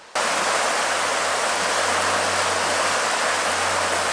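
Fast-flowing river rushing past, a steady water noise that cuts in abruptly just after the start.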